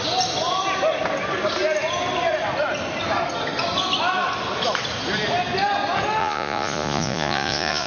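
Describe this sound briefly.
Basketball game on a hardwood gym floor: the ball dribbling and bouncing, with players and spectators calling out indistinctly, echoing in the large hall.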